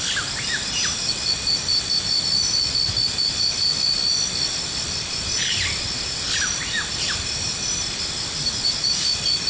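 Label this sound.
insect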